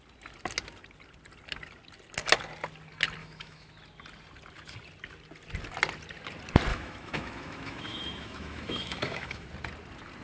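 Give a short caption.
Scattered sharp knocks and rustling handling noise from plastic bags and plastic food containers, with sloshing of liquid food as puppies eat from plastic bowls.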